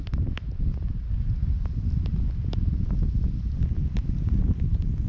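Burton Step On snowboard bindings clicking irregularly as the board rides through powder, over loud wind rumble on the action-camera microphone. The clicking is a little movement of the boot at the binding's toe clips, typical of a footbed not adjusted to the boot size.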